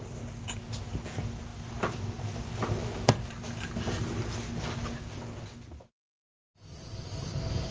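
Low room rumble with a steady hum and a scatter of sharp clicks and knocks, the loudest a little over three seconds in. The sound cuts to silence for under a second about six seconds in, then room noise returns.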